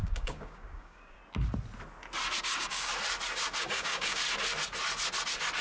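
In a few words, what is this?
circular saw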